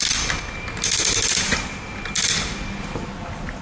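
The wooden works of a karakuri tea-serving doll ratcheting in three quick bursts of rapid, even clicks as its mechanism is wound by hand.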